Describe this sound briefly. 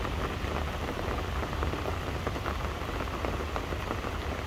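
Steady rain falling on trees and grass: an even hiss with scattered small drops.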